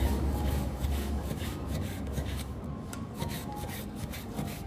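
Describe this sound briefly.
Chinese cleaver slicing raw lean pork thin on a wooden cutting board: a run of light scraping knife strokes.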